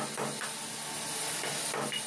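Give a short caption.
Heavy steel cleaver chopping through chicken meat and bone into a thick wooden chopping block: sharp chops in quick runs of two to five strokes with short pauses between. A steady low hum runs underneath.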